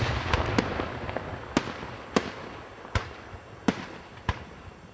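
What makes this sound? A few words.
fireworks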